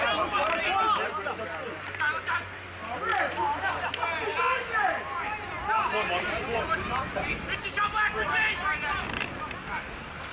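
Several voices calling and shouting over one another during a rugby league game, short unclear calls in quick succession.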